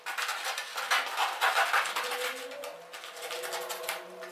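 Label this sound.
foil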